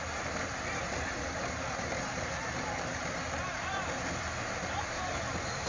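A tractor-driven threshing machine running steadily under load as crop sheaves are fed in. The New Holland tractor's diesel engine runs low beneath the dense, even noise of the thresher drum.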